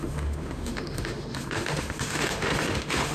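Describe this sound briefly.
Plastic Zwilling vacuum zip bag of groundbait being handled while its zipper is pressed shut along the top.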